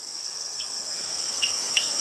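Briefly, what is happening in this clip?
Insects trilling steadily in a high-pitched chorus, with scattered short bird chirps.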